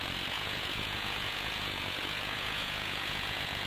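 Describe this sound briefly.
High-voltage sparks from a camera-flash-circuit stinger jumping a small air gap between a wire and a probe tip, in a rapid, loud, crackling stream.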